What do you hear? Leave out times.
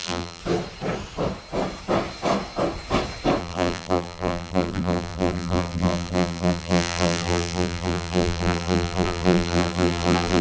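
Steam locomotive chuffing in a steady rhythm.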